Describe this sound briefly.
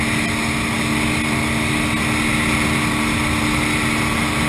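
A 21-foot Four Winns cuddy cabin boat's engine running steadily at cruising speed, with wind and water rushing past.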